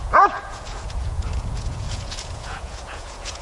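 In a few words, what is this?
dog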